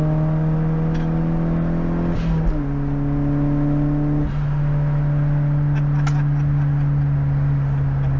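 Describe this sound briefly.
Straight-piped Nissan 200SX's turbocharged engine, heard from inside the cabin, pulling through the gears.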